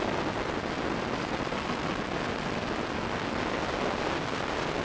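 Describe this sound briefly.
Steady rushing wind noise buffeting the microphone of a motorcycle at speed, with road and engine noise blended into it.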